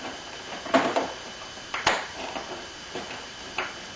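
Several sharp plastic clicks and knocks, the loudest about a second in, from working a plastic push-pin fastener out of a scooter's plastic front body panel.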